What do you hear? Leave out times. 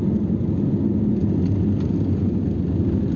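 Cabin noise of an Airbus A320-family airliner's jet engines at takeoff power through the takeoff run, liftoff and climb-out: a loud, steady low-pitched noise.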